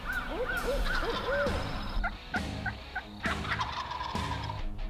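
Wild turkeys calling: a quick series of short rising-and-falling notes, then more scattered calls.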